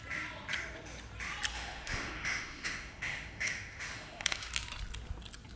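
Eating sounds at the table: a string of small clicks, crackles and taps as steamed shrimp are peeled and eaten by hand, with chewing and light knocks on plates.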